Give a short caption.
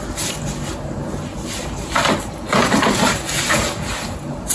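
Rustling and scraping as plants and soil are handled at a plastic bin, in irregular short bursts.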